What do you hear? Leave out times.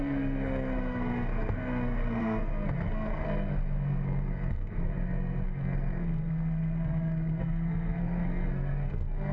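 Motorcycle engine heard from an onboard camera at track speed, its pitch gliding down and up with the throttle and stepping sharply at gear changes, over steady rushing noise.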